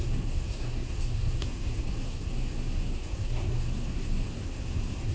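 Mashed-potato rings deep-frying in refined vegetable oil in an aluminium kadai: a steady sizzle of bubbling oil, with a few faint clicks as a steel spatula moves the pieces.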